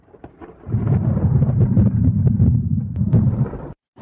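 Thunder: a few faint crackles, then a loud rolling rumble with crackling from about a second in, cut off suddenly just before the end.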